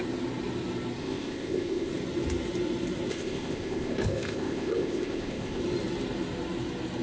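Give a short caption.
Electric blower of an air-flow demonstrator running steadily, a fan hum with a rush of air drawn through a large cone air filter.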